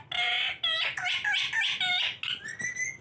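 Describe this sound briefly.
Caged rose-ringed parakeets (Indian ringnecks) giving rapid, overlapping calls almost without a break.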